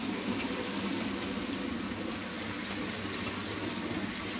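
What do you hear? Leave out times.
OO gauge model goods train, a steam locomotive with a rake of short-wheelbase wagons, running along the layout track: a steady motor hum and rolling-wheel rumble with a few faint clicks over the rail joints.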